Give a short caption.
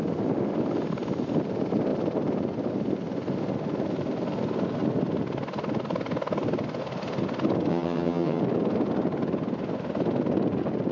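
AS350 Squirrel helicopter's rotor and turbine running steadily as it hovers with a telegraph pole slung on a long line.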